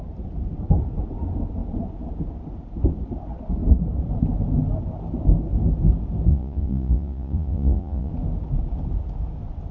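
Thunder rumbling continuously in a strong thunderstorm, a deep rolling sound that swells and fades in waves before cutting off suddenly at the end.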